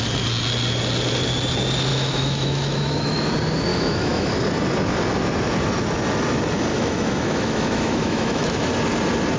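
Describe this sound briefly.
Kawasaki GPZ900R's inline-four engine running under way, heard from a bike-mounted camera under heavy wind noise.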